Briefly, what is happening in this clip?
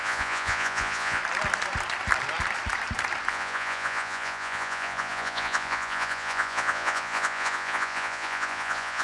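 A large audience applauding steadily, a dense, continuous patter of hand clapping.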